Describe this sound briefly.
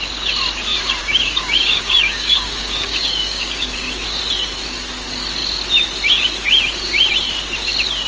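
Night chorus of small animals chirping.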